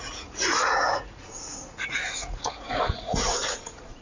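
Shop rag wiping carb cleaner and lapping-compound grit off an aluminium Type 4 cylinder head, in a few soft rubbing strokes, with a couple of light knocks past three seconds in.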